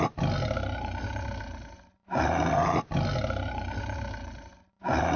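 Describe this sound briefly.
A big cat roaring.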